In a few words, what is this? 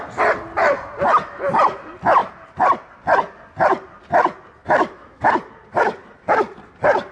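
dog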